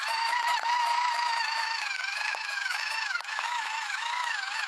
Close-recording of an electric pepper mill.
electric, motorized, pepper-mill